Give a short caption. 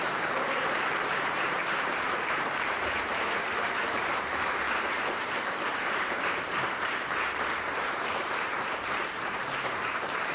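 Concert audience applauding.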